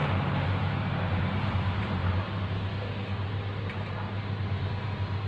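Steady low mechanical hum with a constant hiss, slightly quieter about two and a half seconds in.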